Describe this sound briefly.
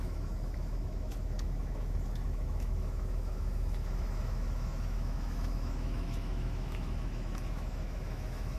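A vehicle engine idling.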